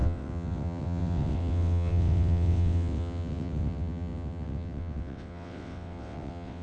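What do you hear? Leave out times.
A motor vehicle engine humming steadily over background traffic noise.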